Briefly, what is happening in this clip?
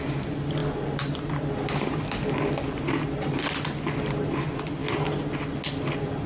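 A person chewing a chocolate bar with crisp biscuit pieces in it.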